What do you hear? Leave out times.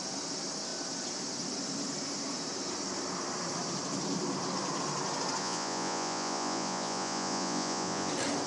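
Turbofan engines of an Embraer E175 airliner climbing after takeoff: a steady rushing roar that grows slowly louder.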